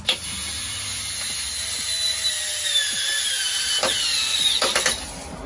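Cordless drill running for about five seconds as it drives a screw into a wooden frame, its motor whine slowly dropping in pitch under load. A click sounds as it starts, and a few sharp clicks come near the end as it stops.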